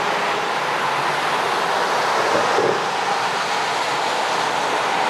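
Airbus A320-200's twin CFM56 jet engines at taxi power as the airliner rolls along the taxiway: a steady rush of noise with a steady whine over it.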